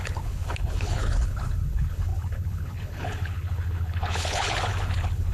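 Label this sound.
boat hull wash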